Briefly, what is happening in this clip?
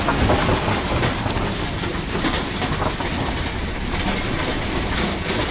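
Belt-driven jaw crusher running loaded with rock, a continuous machine din over dense, irregular knocks and cracks of stone being broken in its jaws.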